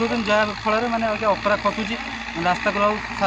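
A man speaking in a conversational voice, with a steady low hum beneath.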